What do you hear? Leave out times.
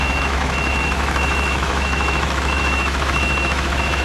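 Kubota KX080-3 excavator's diesel engine running steadily as the machine tracks across gravel.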